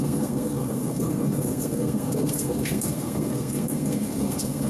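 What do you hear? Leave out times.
Wood fire burning: a steady low rush of flames with many sharp crackles and pops from the logs.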